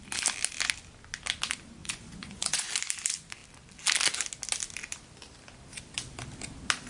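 Crisp clear plastic packaging bag crinkling in short, irregular crackles as hands squeeze a soft foam squishy inside it.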